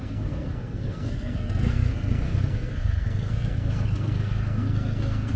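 A motor vehicle engine running with a low, steady rumble that gets louder about one and a half seconds in, over a background murmur of voices.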